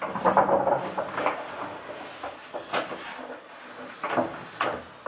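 Handling noise from the 12 V compressor fridge and its cooling unit being moved and touched: irregular knocks and clatter over a light rustle, with the sharpest knocks in the second half.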